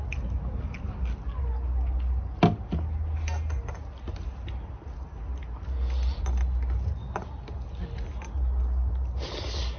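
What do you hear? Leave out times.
Close-up chewing and mouth sounds of a person eating rice, dal and curry by hand, with many small wet clicks over a low rumble that comes and goes.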